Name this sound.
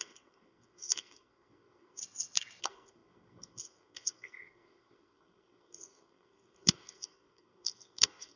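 knife cutting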